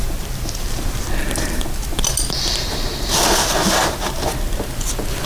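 A few light, sharp clicks from a socket and extension backing out a brake caliper banjo bolt: a quick cluster about two seconds in and one more near the end, with a short rustle in between.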